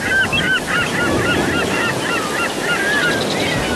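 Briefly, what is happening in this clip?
A flock of birds calling, many short honking calls overlapping one another, over a steady low rush.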